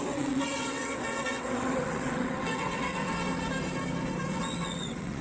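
Vehicle horns honking on a highway: a few short toots about a second in, then a longer blast of about two seconds, over the steady running of a motorbike engine and passing traffic.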